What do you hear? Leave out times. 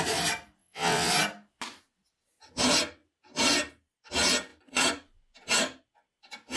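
Hand file stroking across the cast iron frame of a 1920s potato peeler, about thirteen separate strokes, smoothing casting defects.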